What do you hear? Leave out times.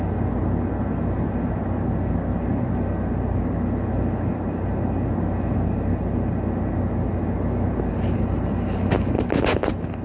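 Handling noise from a phone filming against a plastic container.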